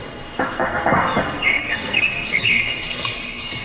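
Small birds chirping over and over in short rising-and-falling calls. From about half a second in, a second of wet rustling and scraping as a steel spoon scoops sliced raw jackfruit strips out of turmeric salt water.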